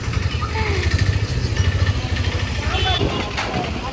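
A motor vehicle's engine running, a low steady rumble in street traffic, with faint voices of people around.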